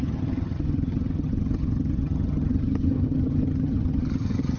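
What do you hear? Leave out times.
Yamaha Raptor 700R's single-cylinder four-stroke engine running as the quad is ridden along a rocky dirt trail. The engine note holds steady.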